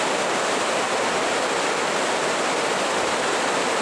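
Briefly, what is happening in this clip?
The Dungeness River rushing over shallow, rocky riffles: a loud, steady, even rush of flowing water.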